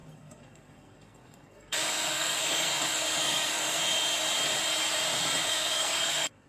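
Electric hand mixer running steadily, beating flour into cake batter; it comes on suddenly about one and a half seconds in and cuts off abruptly near the end.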